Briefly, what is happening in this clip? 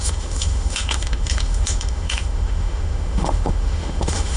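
Close-miked eating of soft chocolate cake: scattered wet mouth clicks, smacks and chewing, over a steady low hum.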